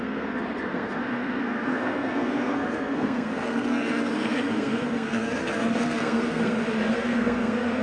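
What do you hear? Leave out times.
A pack of USAC midget race cars running at pace speed around the dirt oval under caution, their engines droning together.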